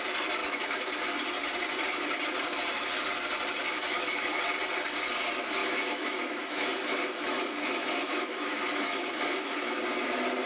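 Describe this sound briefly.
4x4 mud truck's engine running loud and steady, heard from inside the cab.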